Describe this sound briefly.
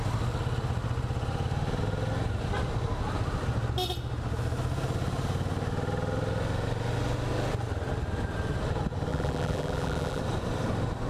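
Kawasaki Vulcan S 650's parallel-twin engine running under way in city traffic, its pitch rising and falling with throttle and gear changes, heard from the rider's seat.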